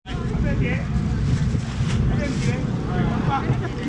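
Busy outdoor street-market din: a heavy, steady low rumble with faint, scattered voices of the crowd over it, starting abruptly a moment in.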